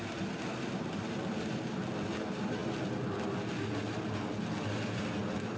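TNT Feliz Fountain firework burning, spraying sparks with a steady rushing noise.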